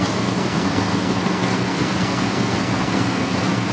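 Steady, loud drone of fire apparatus engines and pumps running, a low hum under a broad rush of noise that stays level throughout.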